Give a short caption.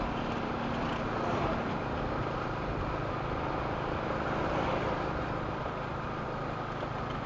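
Yamaha Sniper 155 VVA's single-cylinder engine running while the motorcycle is ridden, with steady road and wind noise.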